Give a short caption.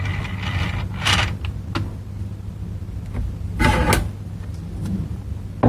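Plastic parts of a toy clock kit being handled and fitted: scattered light clicks and rattles of plastic gears in a clear plastic case on a desk, with four sharper clicks spread through.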